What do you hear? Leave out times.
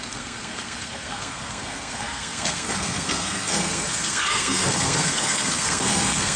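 A continuous industrial frying machine running, with a steady hiss and scattered crackles as chips fry in hot oil and are carried out on the mesh conveyor.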